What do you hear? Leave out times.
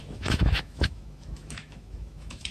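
A young puppy gnawing and chewing a piece of pork skin: irregular crunchy clicks and small tearing sounds.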